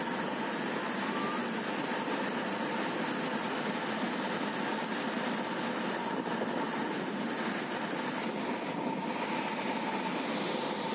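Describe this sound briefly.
Steady rushing roar of a huge volume of muddy floodwater pouring through Salal Dam's open spillway on the Chenab River and churning into spray below.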